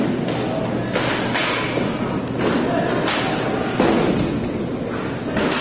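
Roller hockey game play in an indoor rink: a run of sharp knocks and thuds, about one every half second to a second, each with a short echo, over a steady low hum and voices.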